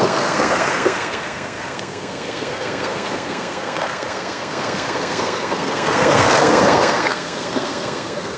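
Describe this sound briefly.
Small sea waves washing in and out over the sandy shallows at the water's edge.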